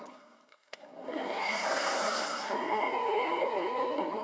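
Scuba diver breathing through a regulator underwater: a long breath trails off, there is a short pause about a second in, then another long breath runs on.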